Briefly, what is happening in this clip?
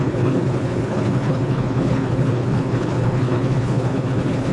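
Steady low hum of a walk-in cooler's refrigeration fan units.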